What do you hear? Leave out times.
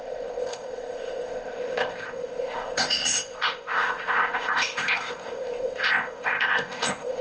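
Steel adjustable spanner clinking and knocking against the clamp nuts, clamps and steel plate on a milling machine table as the workpiece clamps are undone and reset, in many irregular sharp clinks. A steady hum runs underneath.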